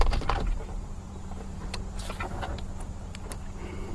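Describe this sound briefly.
Hands working a bungee cord through the sunshade fabric: scattered clicks, rattles and rustles.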